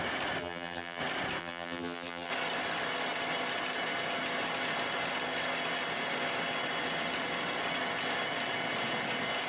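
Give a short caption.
Metal-turning lathe running steadily as its tool cuts a spinning workpiece under flowing coolant: a continuous mechanical whir with several steady whining tones.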